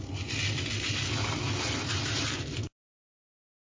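Washed, drained rice grains poured from a plastic colander into a pot of water, a steady hiss of grains sliding and pattering in. It cuts off suddenly about three seconds in, and dead silence follows.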